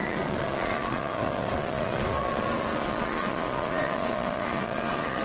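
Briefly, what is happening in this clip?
Sea surf washing and breaking steadily in the shallows, with a steady motor drone running underneath it.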